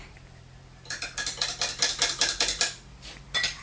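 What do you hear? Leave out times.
A baby in a high chair eating a Mini Milk ice lolly on a wooden stick, making small sharp clicks and taps. There are a few single clicks.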